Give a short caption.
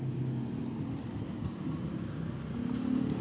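A motor vehicle engine running.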